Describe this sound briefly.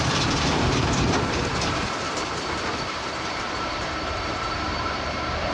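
Jet engines of an Airbus A319-111, CFM56 turbofans, whining steadily as the airliner taxis.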